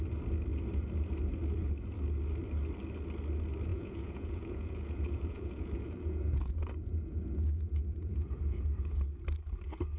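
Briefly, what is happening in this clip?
Wind buffeting and road rumble on the microphone of a camera carried on a moving bicycle, a steady low rumble with a few brief knocks from bumps.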